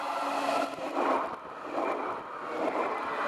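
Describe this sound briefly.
Alstom Citadis electric tram passing right by, wheels running on the rails.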